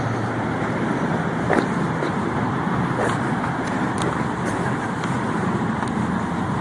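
Steady road traffic noise of cars driving along a street, with a few light sharp taps, the strongest about one and a half seconds in.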